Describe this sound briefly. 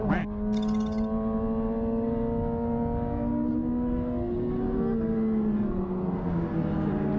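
Honda CBR600RR's inline-four engine running at high revs on a racetrack.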